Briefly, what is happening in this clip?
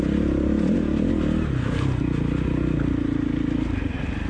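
Enduro motorcycle engine ridden on a dirt trail, revving up and down with the throttle.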